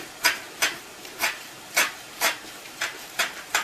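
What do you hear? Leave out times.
Chef's knife chopping parsley leaves on a wooden cutting board.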